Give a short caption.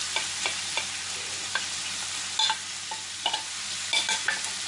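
Kefta (ground meat) frying in oil in a pan with onion and wet coriander just added: a steady sizzle, with scattered sharp clicks and taps from a wooden spoon scraping and stirring.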